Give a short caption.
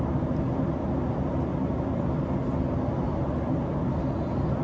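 Cabin noise inside a Boeing 737 at cruise: a steady rush of airflow and engine drone with a constant low hum beneath it.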